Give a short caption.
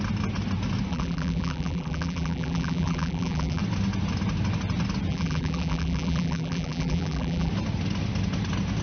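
Twin-turbocharged Pro Line 481X V8 of a 1970 Ford Falcon XW drag car idling steadily, loud and low-pitched.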